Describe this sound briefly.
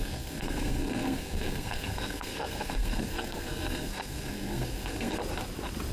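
Norco Sight full-suspension mountain bike riding down a rough dirt singletrack: a steady wind and tyre rumble on the microphone, broken by many irregular clicks and rattles as the bike jolts over ruts and roots.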